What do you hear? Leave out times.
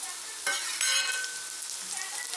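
Mustard seeds, urad dal and dried red chillies sizzling in hot oil in an aluminium kadai during a South Indian tempering, with many scattered sharp crackles over a steady sizzle.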